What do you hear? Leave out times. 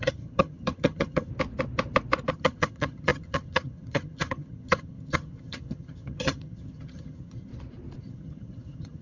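Knife chopping on a cutting board: irregular sharp taps.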